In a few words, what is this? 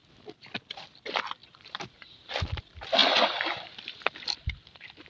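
cast net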